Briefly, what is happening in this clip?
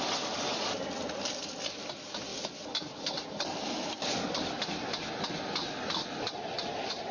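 Food sizzling in hot oil in a wok while a metal wok ladle scrapes and clanks against it in quick, irregular strokes.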